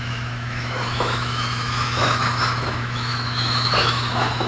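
Electric motors of radio-controlled rally cars whining, the pitch rising and falling as they speed up and slow down.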